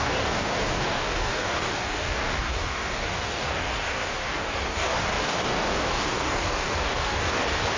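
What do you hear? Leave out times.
Small waves breaking and washing up the shore: a steady, loud hiss of surf.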